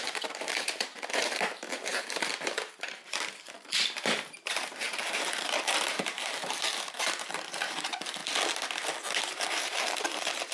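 Inflated latex modelling balloons rubbing and squeaking under the fingers as they are twisted and pressed into place, an irregular run of small squeaks and crinkles with one sharper click about three and a half seconds in.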